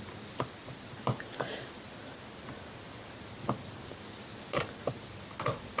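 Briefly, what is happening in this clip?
Screwdriver turning a screw out of a vacuum cleaner motor's metal housing.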